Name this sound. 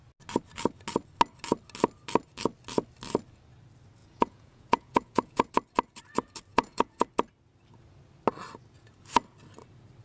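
knife chopping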